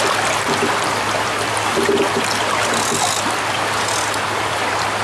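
Shallow river water flowing and rippling steadily, with a short low pitched sound about two seconds in.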